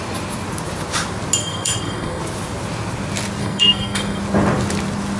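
Three light clinks of small hard tools, each with a brief ring: two close together just under two seconds in and one about four seconds in, among a few softer ticks from handling.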